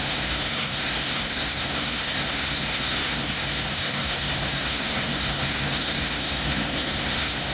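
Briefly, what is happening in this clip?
Thin slices of marinated beef and garlic sizzling in hot oil in a frying pan, a steady even hiss as the meat browns.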